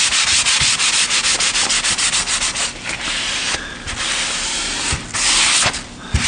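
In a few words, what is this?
sanding sponge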